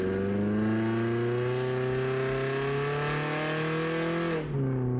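Straight-piped Toyota Corolla four-cylinder, muffler removed, heard from inside the cabin under acceleration: an extremely loud exhaust note climbing steadily in pitch for about four and a half seconds, then dropping suddenly to a lower steady note near the end.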